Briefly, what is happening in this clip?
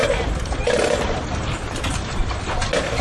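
Wooden bars of a front-ensemble xylophone knocking and clunking as the instrument is handled, about five sharp knocks, each with a short ringing tone.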